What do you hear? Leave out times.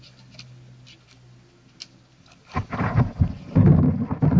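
Kayak paddling on calm water.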